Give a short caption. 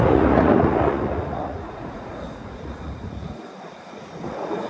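Saab JAS 39 Gripen fighter jet passing in flight.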